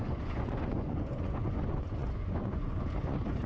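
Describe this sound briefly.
Wind buffeting a camera's microphone while riding, loud and rumbling.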